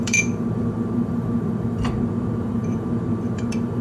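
A single sharp metallic clink of kitchen utensils about a third of a second in, followed by a few faint ticks, over a steady low hum.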